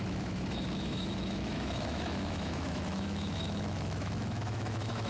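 Loud engine of a Formula Offroad buggy running under load at fairly steady revs as it climbs a steep dirt slope.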